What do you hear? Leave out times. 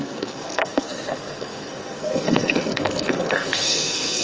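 Scuba regulator breathing underwater.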